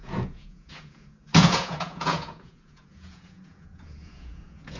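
Clunks and clatter of metal tools and engine parts being handled: a few separate knocks, the loudest about one and a half seconds in and another just after two seconds.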